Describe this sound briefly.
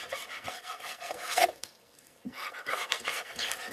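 A wooden rolling pin rubbing and rasping over a thin sheet of dough on a floured wooden board, in separate strokes.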